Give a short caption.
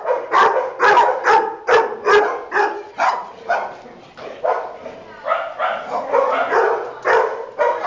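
Several dogs barking and yipping in rapid, almost unbroken volleys as they play and chase, with only brief lulls.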